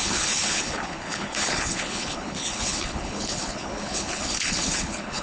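Ballpoint pen writing on paper: short scratchy strokes, with a couple of sharp clicks, the loudest about four seconds in.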